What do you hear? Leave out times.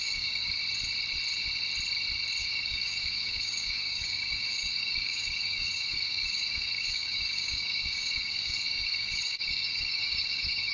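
Night chorus of insects, crickets among them, trilling steadily.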